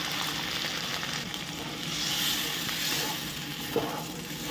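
Thick fig-and-potato masala sizzling and bubbling in a hot non-stick wok as water is poured in, with a wooden spatula stirring through it. A single knock about four seconds in.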